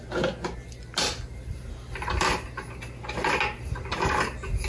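Light plastic clicks and knocks of a toy blender being handled: its base button pressed and its jar moved about, irregularly, with one sharper click a little over half a second in.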